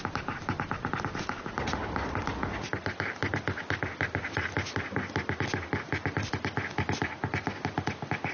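Apple Pencil tip tapping and scratching on an iPad Pro's paper-like matte screen protector during handwriting: a quick, steady run of small taps, several a second, with short scratchy strokes between them.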